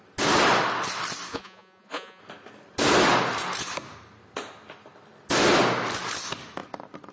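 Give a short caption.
Derya Carina CMX-100 shotgun firing 32 g slugs.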